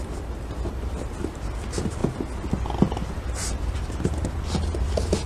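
Raccoons purring and cooing to one another: a run of short, irregular churring chirps and clicks, over a steady low hum.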